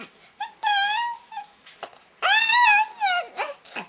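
A baby making long, high-pitched vocal calls, twice, then a few shorter ones near the end.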